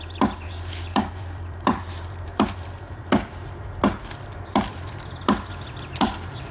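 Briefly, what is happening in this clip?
A hatchet chopping into a fallen tree trunk.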